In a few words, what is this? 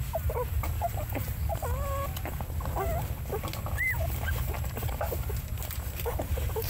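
puppy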